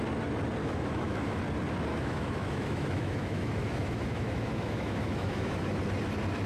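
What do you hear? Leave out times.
Loaded lumber flatcars of a freight train rolling past, wheels clicking over rail joints.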